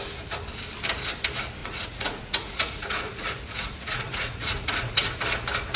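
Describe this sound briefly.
Irregular metallic clicks and scraping from hand work on the nuts and washers of a Ford F450's leaf-spring U-bolts.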